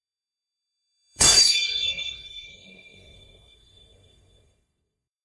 Sound effects > Objects / House appliances
Tanjiro or HF inspired silverware sword hit w ringout 06 V2 01212026
anime, attack, battle, blade, clang, combat, demonslayer, ding, duel, epee, fantasy, fate, fight, fighting, hit, impact, karate, knight, kung-fu, martialarts, medieval, melee, metal, ring, ringout, sword, swords, ting, war, weapon